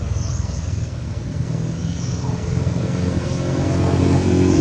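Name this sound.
vehicle engine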